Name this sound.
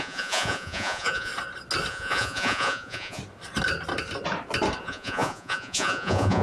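clatter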